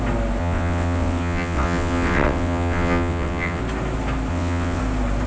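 Hitachi long-reach excavator running as its arm and bucket work: a steady engine and hydraulic hum whose pitch dips slightly and recovers, with a few sharp knocks from the machine.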